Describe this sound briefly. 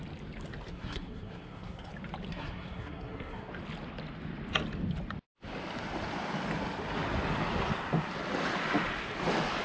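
Wind on the microphone and water splashing and lapping around a small wooden boat as it comes in to the shore, with a few light knocks.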